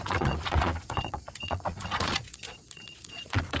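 A Belgian Malinois scrambling into a car's trunk: claws clicking and paws thudding on the rubber cargo liner. Over the scrambling, an e-collar gives its tone cue as a series of short, high beeps, all at one pitch.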